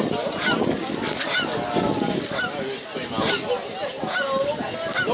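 Birds calling over and over: low rasping honks every second or two, with short rising-and-falling chirps between them.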